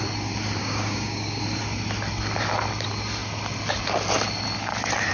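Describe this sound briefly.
Puppies' paws and shoes scuffing and crunching on gravel in a handful of short bursts.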